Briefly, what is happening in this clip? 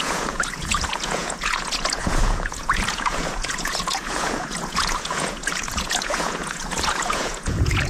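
Kayak paddle strokes on calm water: the blades dipping in and water dripping and trickling off them in a steady rhythm.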